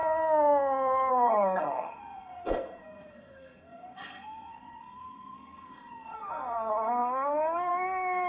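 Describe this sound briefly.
Small poodle howling: two long, wavering howls.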